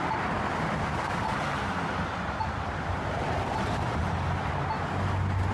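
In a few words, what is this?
pedestrian signal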